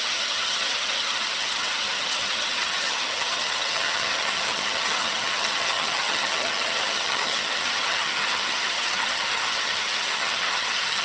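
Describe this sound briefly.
HO scale model freight trains rolling along the layout's track.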